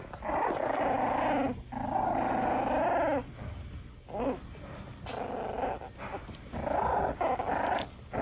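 Four-week-old F1b Cavapoo puppies play-growling at each other: a string of about seven high, pitched growls, the two longest lasting over a second each, with short gaps between.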